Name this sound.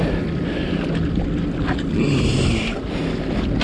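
wind and water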